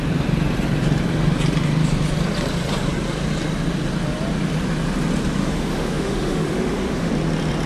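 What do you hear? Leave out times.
Road traffic: cars, a van and motorcycles driving past on a city street, a steady mix of engine and tyre noise.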